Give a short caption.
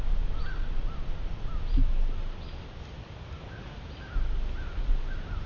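Outdoor woodland ambience.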